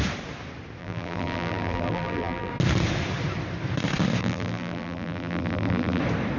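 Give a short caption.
Aerial firework shells bursting overhead.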